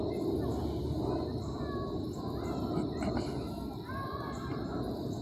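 Outdoor ambience: a steady high insect buzz under a low rumble of background noise, with a few short chirping calls now and then.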